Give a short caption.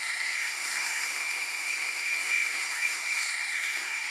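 Handheld electric drill with a paddle mixer stirring sugar syrup in a plastic barrel.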